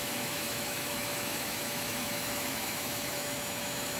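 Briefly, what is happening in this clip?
WAP GTW 10 wet-and-dry vacuum cleaner (1400 W) running steadily, a constant whine over its rushing air.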